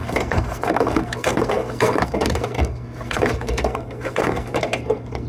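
Irregular light knocks and clicks, several a second, as a cable and hands bump against the window frame and sill while the cable is fed out the window. A window air conditioner's steady low hum runs underneath.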